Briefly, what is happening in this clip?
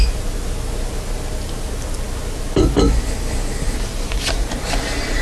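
Trading cards being sorted by hand.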